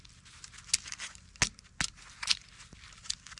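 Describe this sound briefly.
A screw-in tree step being spun by hand into a pine trunk: irregular sharp clicks and creaks as its threads bite into the bark and wood.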